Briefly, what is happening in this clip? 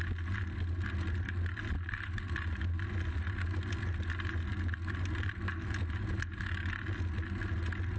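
Steady, loud low rumble of a bicycle in motion, picked up by a camera mounted on the seat post: wind and road vibration running on without a break.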